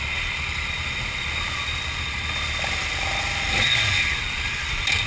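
Motorcycle engines idling at a standstill, a steady low rumble. A brief rustle rises about three and a half seconds in, and a single sharp click comes about five seconds in.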